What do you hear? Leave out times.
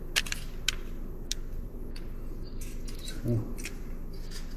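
Scattered light plastic clicks and taps, about a dozen over the stretch, from a Tagry X08 earbud charging case being handled: its lid worked and the earbuds lifted out and set back in.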